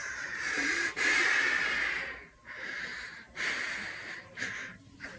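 A person breathing heavily behind a plastic hockey mask: one long hissing breath of about two and a half seconds, then several shorter ones.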